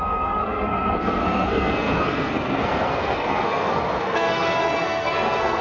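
Indian Railways express passenger train passing at speed, its coaches clattering on the rails. The electric locomotive's horn sounds one long steady note that fades out about two and a half seconds in.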